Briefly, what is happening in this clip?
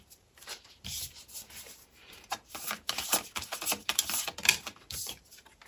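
Tarot cards being shuffled by hand.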